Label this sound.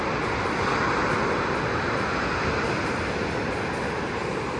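ocean waves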